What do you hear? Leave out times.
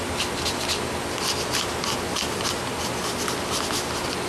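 A run of short, faint scratchy strokes on paper from a sketching tool.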